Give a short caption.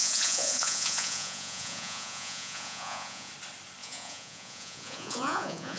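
An egg frying in a stainless steel pan on an electric stove, sizzling steadily, with several sharp knocks from the pan and utensils.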